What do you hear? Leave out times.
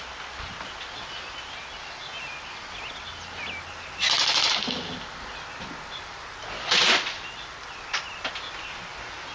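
King Arms M4A1 airsoft electric gun firing loud, short full-auto bursts, again and again with short gaps between them.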